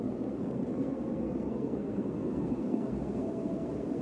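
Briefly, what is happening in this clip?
A steady low rumble with a few faint held tones above it.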